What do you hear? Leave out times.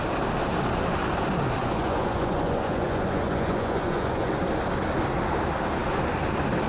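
Steady rush of a waterfall's falling water.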